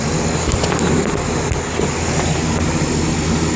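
A steady low background hum with a handful of sharp taps and knocks in the first three seconds, the loudest a little under two seconds in.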